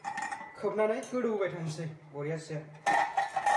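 Steel cookware clanking, metal on metal with a ringing clink, starting about two and a half seconds in after a voice.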